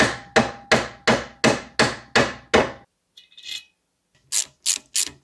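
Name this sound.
ratchet screwdriver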